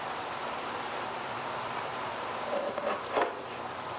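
Steady hiss of breeze on a clip-on microphone, with a chef's knife cutting through a lemon and tapping lightly on a wooden cutting board a few times about three seconds in.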